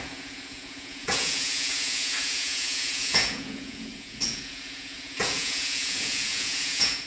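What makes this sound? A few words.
spray gun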